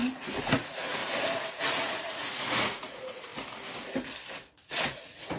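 Plastic bag and bubble wrap rustling and crinkling irregularly as a parcel is unwrapped by hand.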